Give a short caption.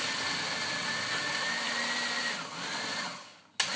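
Electric hand mixer beating egg yolks and sugar, its motor whining steadily with the pitch wavering as the wire beaters work through the thick mixture.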